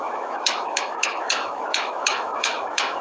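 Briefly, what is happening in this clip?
Flint striking a steel fire striker over tinder.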